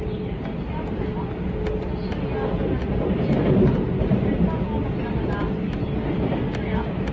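Electric commuter train running at speed, heard from inside the carriage: a steady rumble with a held hum and faint rail clicks, swelling briefly about halfway through.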